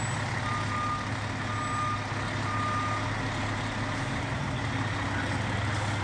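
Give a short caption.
Fire truck backing up.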